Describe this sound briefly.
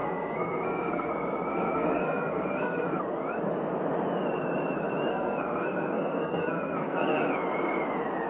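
Heavy thunderstorm rain rushing steadily.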